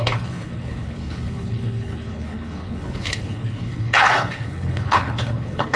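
Plastic clicks and clatters from a toy fishing rod and rubber toy animals knocking about a plastic basin of water: a few sharp knocks, one louder, longer clatter about three and a half seconds in, and a quick run of clicks near the end.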